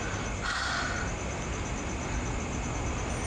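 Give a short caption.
A person walking with a phone.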